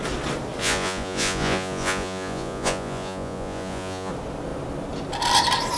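Red felt-tip pen drawing a circle on a paper wall calendar: a short run of scratchy strokes of the nib on paper about five and a half seconds in, the loudest sound here. Before it, a few soft rustles and taps over quiet room tone.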